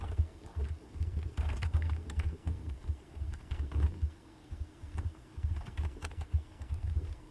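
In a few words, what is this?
keyboard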